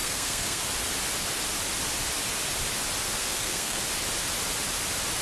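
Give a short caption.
Steady, even static hiss with no other sound: the background noise of the recording itself.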